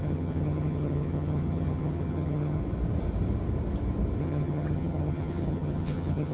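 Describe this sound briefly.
JR 205-series electric train running along the track, heard from inside the cab.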